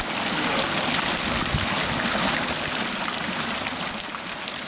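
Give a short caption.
Water from a fountain's jets splashing steadily into its pool.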